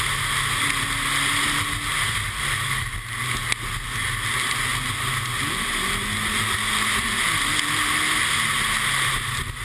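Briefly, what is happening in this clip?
Opel Kadett engine heard from inside the car.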